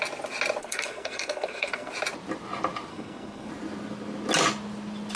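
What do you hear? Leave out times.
A round die in a die stock cutting threads on a steel rod held in a bench vise.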